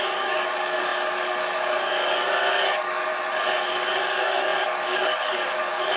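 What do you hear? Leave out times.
Wood lathe running with a steady hum while something is held and rubbed against the spinning spalted cherry goblet, a continuous rubbing on wood.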